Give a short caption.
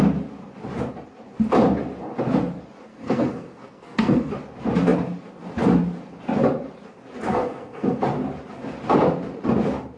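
Hoover front-loading washing machine tumbling a wet bath mat and mop.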